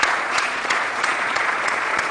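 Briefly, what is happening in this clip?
Audience applauding: many hands clapping at once, starting suddenly and keeping up steadily.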